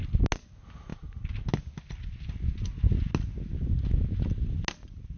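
Rifle shots from the firing line at uneven intervals: several sharp reports, two of them louder than the rest. Wind rumbles on the microphone beneath them.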